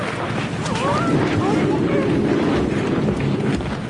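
A loud, steady rushing noise like wind, with several voices crying out over it.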